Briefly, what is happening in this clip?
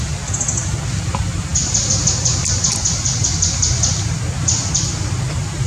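Outdoor ambience: several bursts of rapid, high-pitched pulsed chirping.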